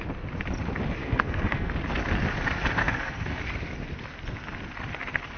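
Downhill mountain bike ridden fast over a dirt forest trail: a steady low rumble of tyres on the ground, broken by frequent sharp clicks and knocks as the bike rattles over bumps.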